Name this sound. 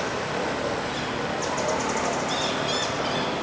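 outdoor ambience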